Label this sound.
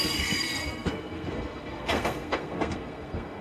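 train wheels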